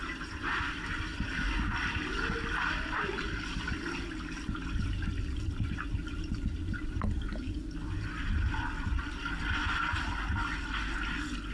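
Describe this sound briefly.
Pool water sloshing and bubbling, muffled as heard through an underwater camera housing, stirred by dogs swimming; a few sharp clicks.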